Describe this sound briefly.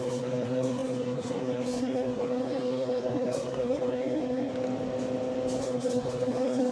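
Steady machine hum made of several fixed tones, with a few faint clicks and ticks over it.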